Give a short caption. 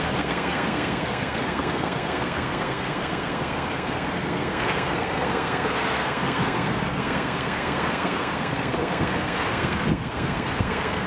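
Severe storm wind and heavy rain in a steady, dense rush, with the wind buffeting the microphone.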